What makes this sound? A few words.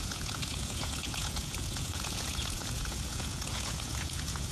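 wood fire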